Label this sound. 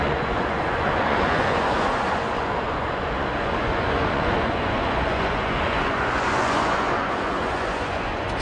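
jet engine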